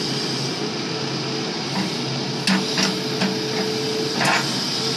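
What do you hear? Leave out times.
New Holland B95C backhoe loader's diesel engine running steadily under a hydraulic whine that shifts in pitch as the boom and bucket are worked. Sharp metal clanks from the backhoe come in a string.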